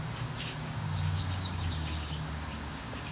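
A small bird chirps a quick series of short high notes about a second in, over a steady low outdoor rumble.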